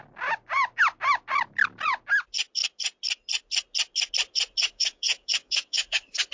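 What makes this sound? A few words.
squirrel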